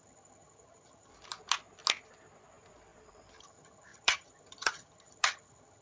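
Plastic casing of a REO 16 A double-pole miniature circuit breaker clicking and knocking as it is turned over in the hands, about eight short, sharp clicks spread over the last five seconds.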